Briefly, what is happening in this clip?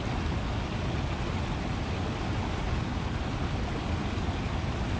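Steady rush of running water, unbroken and even in level.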